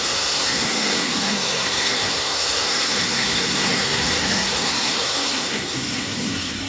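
Juicer motor driving a homemade mini lathe, running with a steady whine, then slowing down with a falling pitch about five seconds in.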